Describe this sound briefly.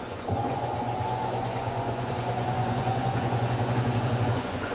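AQUA AQW-GS70H 7 kg top-loading washing machine running: its motor hums.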